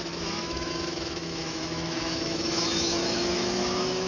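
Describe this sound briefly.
Dirt bike engines running steadily at speed, one engine's note holding and slowly rising in pitch.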